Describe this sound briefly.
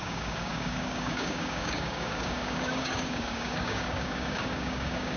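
Diesel hydraulic excavator running steadily while it loads a dump truck, its engine drone coming and going as the hydraulics work. A few sharp knocks and clanks come from the bucket and dirt dropping into the steel truck bed.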